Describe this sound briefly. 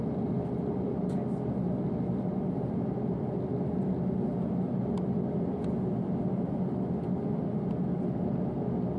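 Steady low hum and hiss with a few faint clicks: the air-conditioning and machinery drone inside a parked Airbus A350-900 airliner cabin at the gate.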